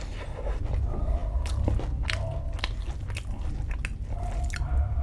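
Close-miked chewing of a mouthful of hand-eaten rice, with wet smacking clicks at irregular intervals.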